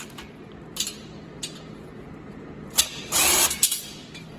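A DeWalt cordless drill-driver with a socket whirs briefly, about three seconds in, spinning a nut off a caster mounting bolt. A few light metal clicks of the nut and bolt being handled come before and after it.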